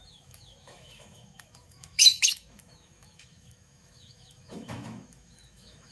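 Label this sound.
lovebird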